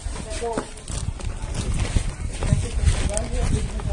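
Footsteps on sandy ground with scattered knocks and clicks, and faint voices in the background.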